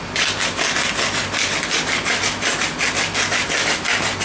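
Hand-twisted pepper mill grinding: a quick, even run of dry rasping clicks, about five a second, starting about half a second in.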